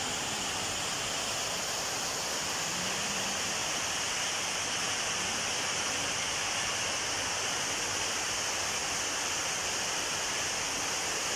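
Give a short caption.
Steady, even hiss of background noise with no distinct events, brightest in the high treble; no cat calls stand out.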